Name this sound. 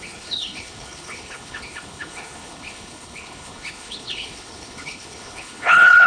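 coyote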